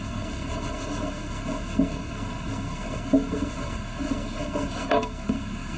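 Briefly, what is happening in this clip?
A flat card rubbed over masking tape on a metal tin to press vinyl lettering down.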